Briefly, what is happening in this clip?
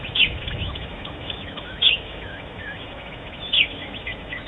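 Wild birds calling.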